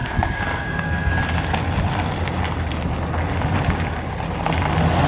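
Wind buffeting the microphone over the steady low running of a pickup truck's 6.0-litre V8 gas engine.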